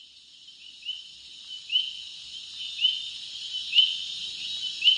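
Insects chirping: a steady high buzz with a short, louder chirp about once a second.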